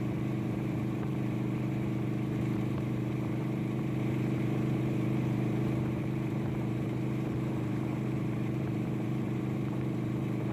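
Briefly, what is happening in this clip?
A vehicle driving at a steady cruising speed: an even engine hum that holds one pitch, over road noise.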